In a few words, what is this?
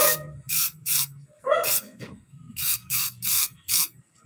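spray can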